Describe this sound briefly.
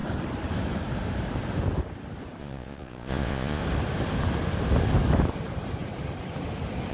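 Wind buffeting the microphone over the steady rush of a river running through rocky falls and rapids.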